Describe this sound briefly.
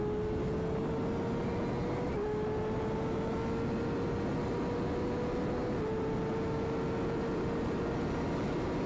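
Kawasaki sport bike's inline-four engine pulling hard with a rush of wind noise.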